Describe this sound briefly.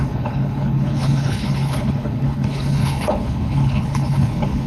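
Minced garlic being scraped off a wooden cutting board into a nonstick frying pan of oil: irregular rasping, scraping strokes.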